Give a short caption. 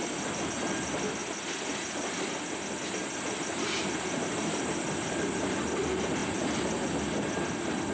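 Loaded freight train of covered hopper cars rolling past, with a steady clatter of steel wheels over the rails.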